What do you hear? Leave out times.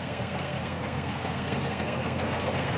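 Yanmar rice combine harvester running steadily while cutting standing rice.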